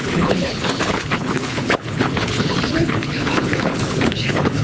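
Footsteps of people running over gravel and rubble, with many short crunches and knocks, and voices breaking in now and then.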